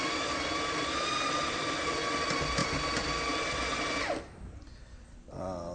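Breville Smart Grinder Pro's conical burr grinder motor running steadily, grinding coffee beans to purge the last cleaning-tablet residue from the burrs. It shuts off about four seconds in, with a short drop in pitch as it winds down. A light click comes near the end.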